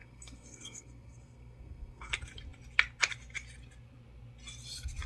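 Plastic model kit parts being handled and fitted, with a few small sharp plastic clicks between about one and a half and three seconds in and a soft rustle near the end.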